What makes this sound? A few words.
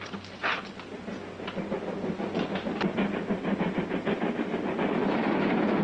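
telephone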